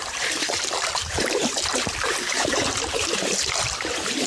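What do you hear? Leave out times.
Shallow forest stream trickling and babbling over its bed, an irregular, steady water sound.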